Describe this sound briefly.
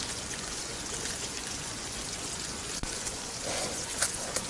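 Sambar stag moving through a muddy wallow and wet grass: faint watery splashes and scattered sharp ticks of steps over a steady hiss.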